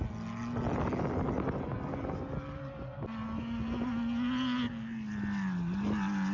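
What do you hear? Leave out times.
Off-road race car's engine running hard as it drives along the track, its note rising and falling through the gears. Wind buffets the microphone.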